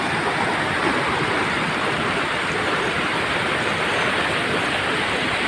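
Shallow jungle river running over rocks: a steady, even rush of flowing water.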